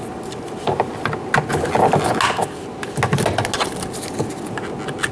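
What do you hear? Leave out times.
Plastic wiring connectors being pushed onto a car door's power window, door lock and mirror switch panel: scattered sharp clicks, about five of them louder, with light rattling of the plastic panel and wires in between.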